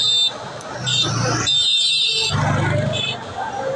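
Several short bursts of a shrill, buzzing high tone, the longest lasting about a second, between people's voices at the scene of a large building fire.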